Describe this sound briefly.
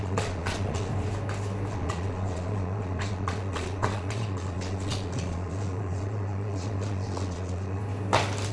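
Tarot cards being shuffled by hand: a steady run of light flicks and clicks.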